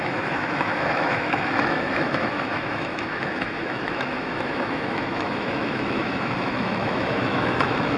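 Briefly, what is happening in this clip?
HO scale model train running along its track, heard from a camera riding on board: a steady rumble of wheels and motor with a few light clicks.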